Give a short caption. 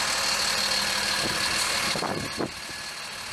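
Mercedes-Benz MBE 900 7.2-litre inline-six turbo diesel of a Freightliner M2 106 crane truck idling, with a steady high whine over the engine note.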